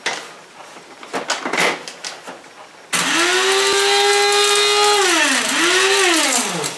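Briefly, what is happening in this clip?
Scattered clicks and knocks of jars, lids and the grinder cup being handled and filled.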